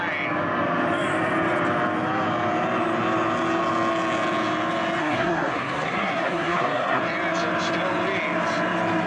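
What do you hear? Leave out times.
Outboard engines of several SST 60 racing tunnel boats running flat out together, a steady drone of overlapping engine notes.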